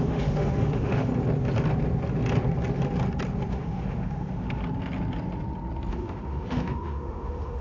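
Wheeled suitcase rolling over a paved sidewalk: a steady low rumble from the wheels with irregular light clicks and taps, along with footsteps. The rumble fades toward the end as it moves off.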